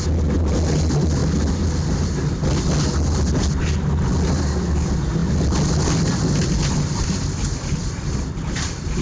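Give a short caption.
Tram running along the street, heard from inside the car: a steady low rumble and hum from the motors and wheels, with scattered small rattles and clicks.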